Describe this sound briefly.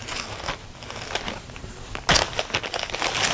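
Linen cross-stitch fabric being handled and folded by hand.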